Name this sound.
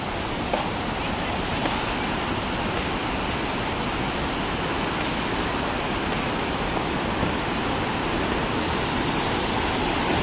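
river rapids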